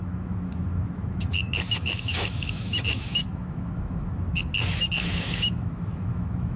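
Aerosol carburetor cleaner sprayed through its red extension straw into the jet passages of a lawn tractor carburetor. It comes in two hissing bursts, the first about two seconds long and the second about one second, each with a thin whistle in the spray.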